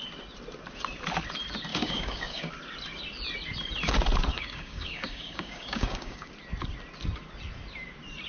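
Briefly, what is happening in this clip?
Birds' wings flapping in brief, sudden flurries as they land and take off at a feeding table.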